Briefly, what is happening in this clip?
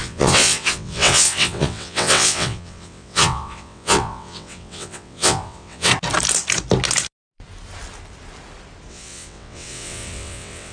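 Slime being pressed and poked by hand, with a string of sharp clicks and pops from trapped air.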